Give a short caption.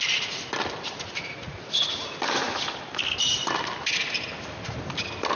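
A long tennis rally on a hard court.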